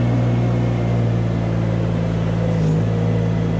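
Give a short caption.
Engine of a small ride-on barn machine running steadily as it drives along the cow alleys.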